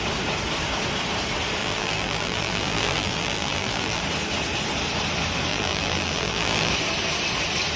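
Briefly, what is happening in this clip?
Steady, even din of workshop machinery running, with no clear rhythm.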